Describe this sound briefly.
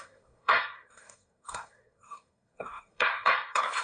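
Chef's knife chopping fresh parsley on a wooden cutting board.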